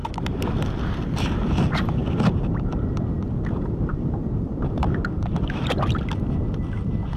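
Water splashing and sloshing at the side of a boat as a hand holds a caught fish in the water and releases it, with many small splashes and drips. Heavy wind rumble on the microphone runs underneath.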